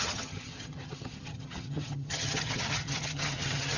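Tissue paper crinkling and rustling as a sneaker is unwrapped from its shoebox, louder from about halfway through.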